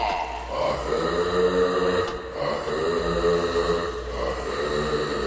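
Low vocal chanting in three long held notes, with a wavering higher tone at the very start, over a steady low hum.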